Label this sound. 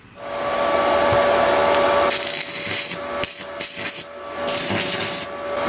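power tool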